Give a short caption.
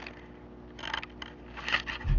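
Scraping and crackling noises.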